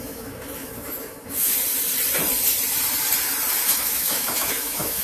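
A steady hiss starts suddenly about one and a half seconds in and holds steady.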